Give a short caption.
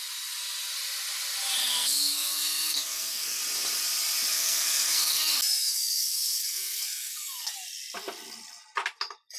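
Angle grinder with a cut-off disc cutting through square steel tubing.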